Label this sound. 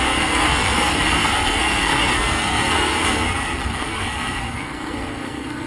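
ATV engine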